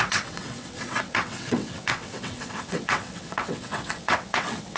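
Chalk writing on a chalkboard: a string of short, sharp, irregularly spaced taps and scrapes as words are written out.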